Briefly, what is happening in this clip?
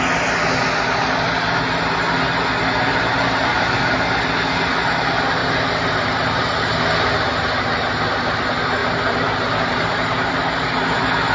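Fiat 640 diesel tractor engine running steadily, driving a wheat thresher as sheaves are fed into it, with the thresher running loudly alongside.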